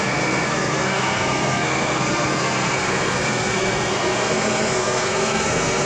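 Engines of heavy work equipment, the crane trucks, running steadily: a constant, even noise with no separate strokes or changes.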